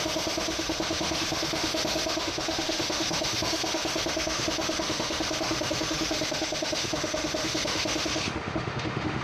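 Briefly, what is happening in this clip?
Single-cylinder stationary diesel engine running steadily with a rapid, even chugging, driving a circular saw that rip-cuts coconut-trunk wood into planks.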